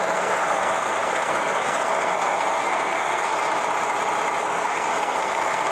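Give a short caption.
A DB class 218 diesel locomotive heard up close.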